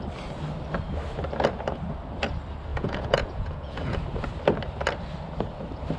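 Scattered light clicks and knocks of gear being handled on a kayak while a tow rope is tied on, over a steady low rumble of wind.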